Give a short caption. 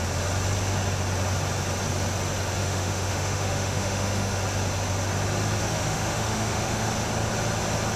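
Cockpit noise of a Piper Warrior III's Lycoming O-320 four-cylinder engine and propeller running at low power during the final approach and landing, over a steady rush of air.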